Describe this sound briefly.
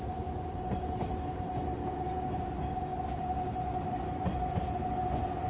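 A 185-series electric train standing at the station, its onboard equipment giving a steady mid-pitched whine with a fainter lower hum over a low rumble.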